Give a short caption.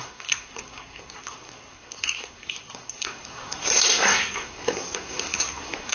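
Close-miked mouth sounds of someone biting and chewing a large meatball (bakso) coated in chili sambal: wet smacking and short crunchy clicks at an irregular pace.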